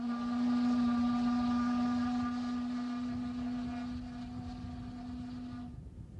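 Steam whistle of the restored streetcar steamboat Minnehaha blowing one long, steady blast of about six seconds, then cutting off.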